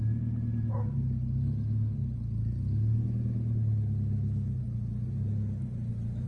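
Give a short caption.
Nissan Hardbody D21 pickup's engine idling steadily with a lumpy low pulse.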